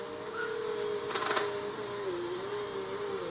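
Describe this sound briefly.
Bissell PowerForce Compact upright vacuum running steadily, its motor whine wavering and dipping in pitch as it is pushed back and forth over a rug. Sharp clicks now and then as dirt and bits of cereal are sucked up.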